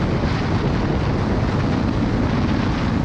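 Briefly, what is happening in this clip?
Suzuki Gixxer motorcycle ride heard from a helmet camera: engine and road noise.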